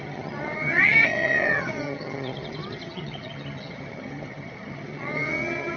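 Cats caterwauling in an aggressive standoff: a low, drawn-out wavering yowl runs throughout, with a loud yowl that rises and falls in pitch about half a second in and a second yowl near the end from the ginger cat. This is threat yowling between two rival cats squaring off.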